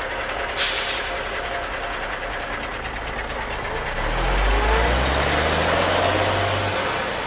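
A heavy truck's engine running, rising in pitch and getting louder about four seconds in, with a short burst of hiss about a second in.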